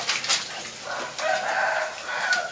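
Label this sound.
rooster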